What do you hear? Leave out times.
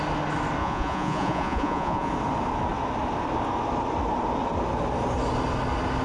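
BMW F80 M3's twin-turbo inline-six running through its M Performance titanium exhaust on the move, under heavy wind and road noise.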